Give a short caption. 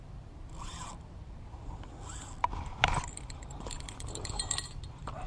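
Fishing reel in a rod holder giving three short zips as line is pulled off against the drag: a fish taking the bait.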